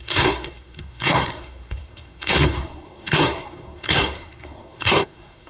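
Kitchen knife slicing a green onion on a wooden cutting board: six separate chops, about one a second, each a sharp knock of the blade on the board, stopping about four and a half seconds in.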